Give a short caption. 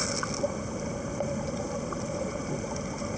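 Underwater sound picked up by a camera.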